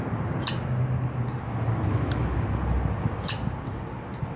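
Liner-lock folding knife being flipped open, the blade snapping into lock with sharp clicks, two loud ones about three seconds apart and a few lighter ones between, over a steady low wind rumble.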